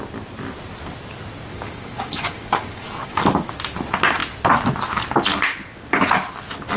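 Paper pages of a children's sound book being turned and pressed flat by hands in rubber gloves: a faint hiss at first, then from about two seconds in, an irregular run of sharp paper rustles and crackles.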